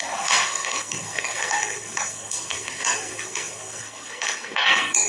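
Rolling pin rolling dough thin on a wooden chopping board: soft rubbing with a few light knocks and taps, the sharpest about half a second in and again near the end.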